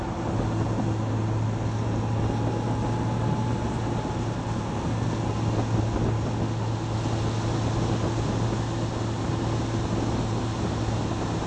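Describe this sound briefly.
Motorcycle engine running at a steady pace with wind rushing over the bike-mounted microphone: a constant low hum under a steady noisy rush.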